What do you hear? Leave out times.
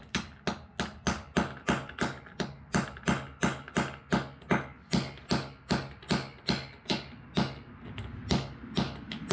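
A claw hammer strikes a small piece of a broken Bluetooth speaker on a concrete floor.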